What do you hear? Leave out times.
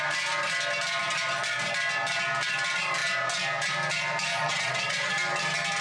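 Many large cowbells on a passing herd of brown cows clanging together as the animals walk, a dense, steady peal of overlapping bells.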